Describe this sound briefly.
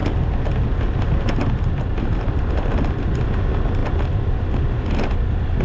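Wind buffeting the microphone over a steady low rumble of vehicle travel, with rapid crackling pops throughout.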